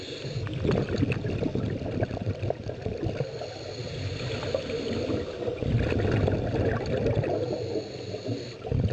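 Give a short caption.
Scuba diver breathing through a regulator underwater.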